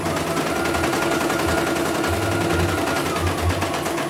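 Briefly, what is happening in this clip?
CNY E900 portable computerized embroidery machine stitching a design, with a rapid, steady run of needle strokes.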